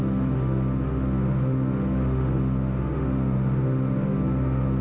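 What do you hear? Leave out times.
Ford Tri-Motor's radial engines and propellers droning steadily in cruising flight, heard from inside the cabin, with a slow uneven pulsing beat in the low drone.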